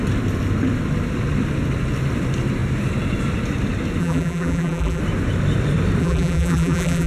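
Steady low rumbling background noise, with a few faint clicks near the end.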